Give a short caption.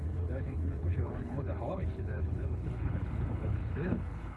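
Car driving, heard from inside the cabin: a steady low rumble of engine and road noise, with indistinct voices over it.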